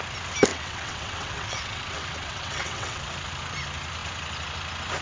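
Throwing knife striking a wooden target with a sharp thud about two-thirds of half a second in, and another strike at the very end. Under both is a steady low rumble of wind on the microphone.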